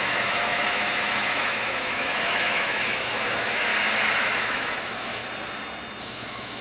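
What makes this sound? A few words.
background noise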